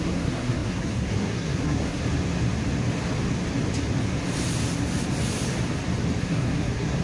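Interior of a moving commuter train coach: a steady low rumble of wheels on the rails and running gear, with a brief higher hiss about four and a half seconds in.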